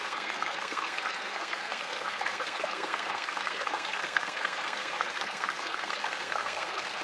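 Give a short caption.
Small spring creek trickling and splashing over rocks in a small cascade, a steady, even babble of running water.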